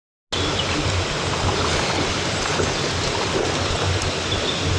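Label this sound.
ambient noise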